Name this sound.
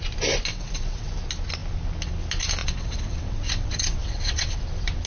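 plastic toy parts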